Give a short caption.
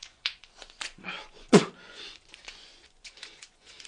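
A person handling things.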